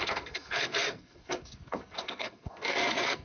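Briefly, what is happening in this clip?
Ratchet chain binder being cranked tight on a tie-down chain, its ratchet clicking in quick runs with short pauses between strokes, with the steel chain links jangling.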